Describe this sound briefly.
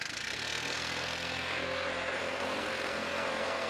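Stihl backpack leaf blower's two-stroke engine running just after being pull-started.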